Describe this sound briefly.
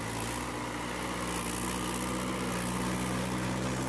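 Tractor diesel engine running steadily.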